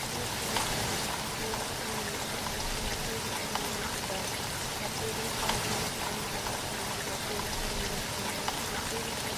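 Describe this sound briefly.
Steady rushing water noise, an even hiss with no pauses.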